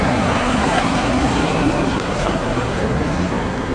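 Outdoor road traffic: a vehicle engine running and steady tyre and road noise, with a faint low hum in the middle.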